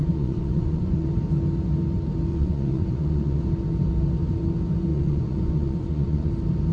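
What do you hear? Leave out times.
Steady cabin noise inside an Airbus A320-214 on the ground before takeoff: a low rumble under a constant droning hum, unchanging throughout.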